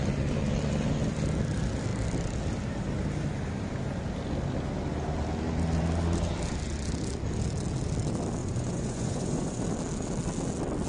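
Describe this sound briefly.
Motorcycle engine running under way, with wind rushing over the microphone.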